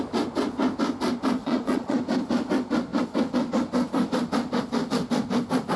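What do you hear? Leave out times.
Steam locomotive No. 53808, a Somerset & Dorset 7F 2-8-0, drawing closer with a steady run of sharp exhaust beats.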